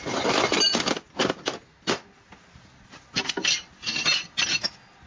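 Steel offcuts and bar stock clinking and clattering as they are sorted through by hand, in two spells of sharp metallic clinks with a short quiet gap between.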